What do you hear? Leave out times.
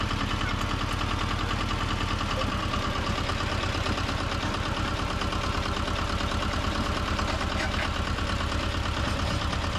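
Tomo Vinković TV 731 tractor's diesel engine running steadily at a constant speed, with a rapid, even firing beat.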